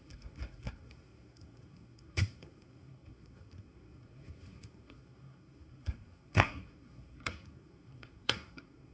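Chef's knife cutting through a raw sweet potato and knocking on the cutting board: several sharp knocks at uneven intervals, the loudest about six and a half seconds in.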